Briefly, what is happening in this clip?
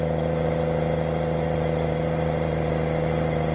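The Cummins diesel engine of a JCB Fastrac 3230 tractor runs steadily under load while towing a grain trailer.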